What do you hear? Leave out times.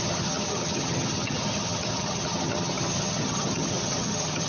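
Marinated duck meat sizzling on a hot grill plate, with a few light clicks of metal tongs turning the pieces.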